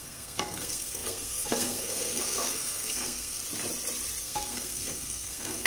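Wooden spatula stirring tomato-onion masala frying in oil in a pressure cooker, over a steady sizzle, with several sharp knocks of the spatula against the pot, the loudest near the end.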